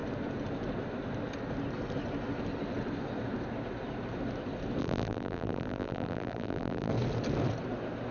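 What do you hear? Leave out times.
A car driving in freeway traffic: steady engine and road noise with a low drone, broken by a few brief knocks.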